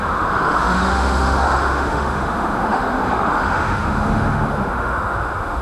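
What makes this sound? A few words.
road traffic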